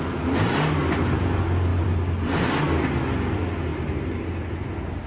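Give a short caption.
A 1991 Chevrolet Caprice Classic's 305 cubic inch (5.0 L) throttle-body-injected V8 heard through its single exhaust, idling and revved up and let fall back several times in quick blips.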